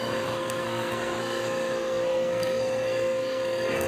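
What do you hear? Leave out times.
Vacuum cleaner running with a steady high-pitched motor whine.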